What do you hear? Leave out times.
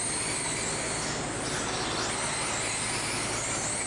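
1/10-scale electric RC sprint cars racing: high-pitched electric motor whines that rise and fall in pitch again and again as the cars throttle up and back off through the turns, over a steady hiss.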